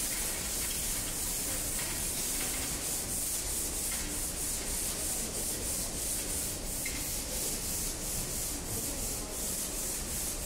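Rhythmic hand-sanding or rubbing strokes on a wall surface: a high, scratchy hiss in even strokes, two or three a second, that stops abruptly near the end.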